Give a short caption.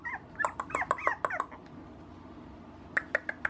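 A squeaky toy squeezed in quick runs of high squeaks, with pauses between the runs.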